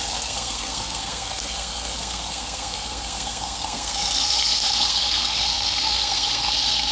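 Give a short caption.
Tilapia frying in a pan of hot oil.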